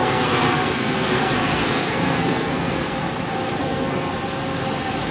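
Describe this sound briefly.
A laden HGV lorry's diesel engine running steadily.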